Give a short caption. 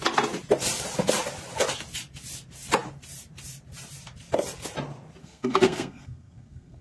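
A run of household cleaning sounds.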